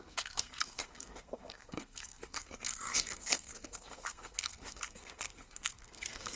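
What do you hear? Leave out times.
Close-miked eating of chicken leg curry.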